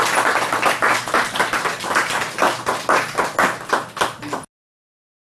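A small audience applauding, a dense patter of hand claps that cuts off suddenly a little over four and a half seconds in.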